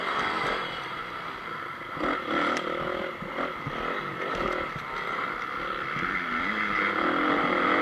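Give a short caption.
Honda CRF250 motocross bike's four-stroke single-cylinder engine revving up and easing off again and again while being ridden, heard from an on-board camera.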